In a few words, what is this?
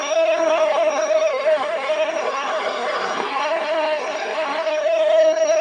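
electric motor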